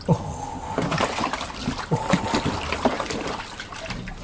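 Water splashing and trickling in a plastic tub as a newborn calf is washed by hand: a quick, irregular run of splashes and drips.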